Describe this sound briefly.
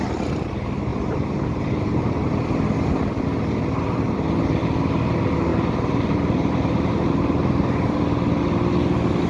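Small motorcycle engine running steadily at cruising speed, heard from the rider's seat, with road and wind rush.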